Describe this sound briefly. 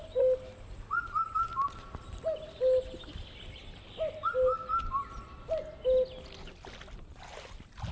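Birds calling outdoors.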